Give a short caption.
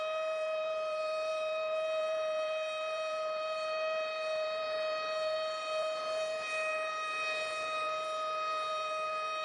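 Civil defense siren winding up.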